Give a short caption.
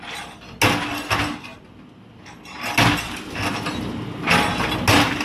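JCB 3DX backhoe loader's bucket repeatedly striking and breaking a collapsed concrete slab.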